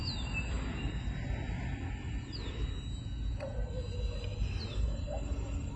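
Steady low rumble of wind on the microphone, with a bird's short, high, downward-sliding call repeating three times, about every two seconds.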